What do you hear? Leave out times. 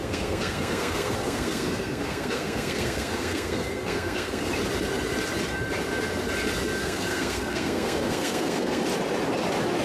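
Amtrak passenger train passing at speed.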